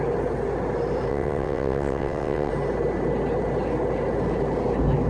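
Steady cabin noise of an airliner in flight, engine and airflow heard from inside the passenger cabin, with a faint high steady tone; a deeper rumble comes in near the end.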